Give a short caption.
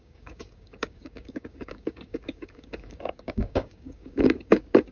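Close-miked chewing and biting of a soft food coated in a wet paste: steady, rapid, wet mouth sounds.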